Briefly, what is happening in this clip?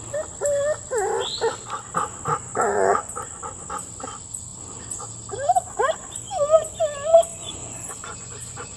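A gray fox calling and a dog whining and barking in scattered short bursts over a steady high insect trill.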